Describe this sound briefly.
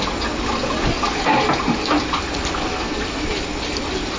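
Restaurant kitchen sounds: a steady rush of running tap water, with scattered short clinks and knocks of dishes and utensils.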